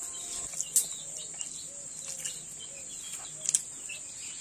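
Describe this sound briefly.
Outdoor ambience: a steady high-pitched insect drone, with birds chirping now and then.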